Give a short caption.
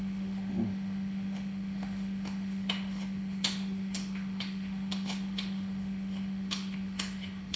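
Scattered, irregular sharp clicks over a steady low hum.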